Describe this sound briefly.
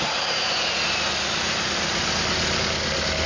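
Small 1963 Johnson 5 1/2 hp two-cylinder two-stroke outboard pull-started in a test tank.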